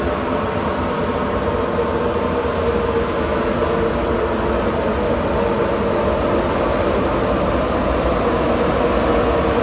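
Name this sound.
electric locomotive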